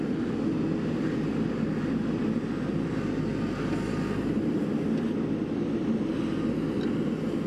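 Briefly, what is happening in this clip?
JCB 3DX backhoe loader's diesel engine running steadily under load as the backhoe arm digs soil, a constant drone.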